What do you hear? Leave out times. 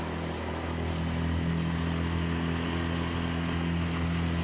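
Small outboard motor running under way, a steady engine drone.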